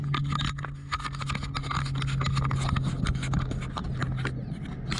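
Footsteps crunching and shuffling on loose gravel, a quick irregular run of sharp crunches, with a steady low hum behind them that fades out near the end.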